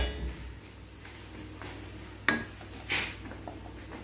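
Metal utensils knocking and clinking against a steel pan of semolina in hot ghee: a loud knock at the very start, then a sharp clink about two and a half seconds in and another, softer one about half a second later.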